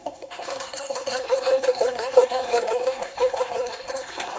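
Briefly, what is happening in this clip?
Alcohol poured from a bottle into a stainless steel pitcher, glugging rapidly and evenly.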